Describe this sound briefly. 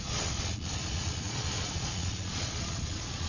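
Air duster can held upside down, spraying its liquid propellant as freeze spray in hissing bursts onto a TV's processor and RAM, cold-testing for a temperature-sensitive fault.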